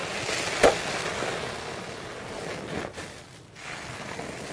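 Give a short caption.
Hands squeezing and pressing thick pink slime, giving a run of sharp crackling pops from trapped air.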